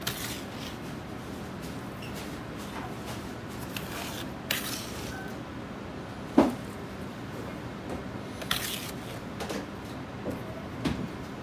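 Metal ladle scooping seasoned salt from a steel tray and tipping it into a mesh sieve over a stainless bowl: scattered gritty scrapes and light metal clinks, the sharpest knock about six and a half seconds in, over a steady background hum.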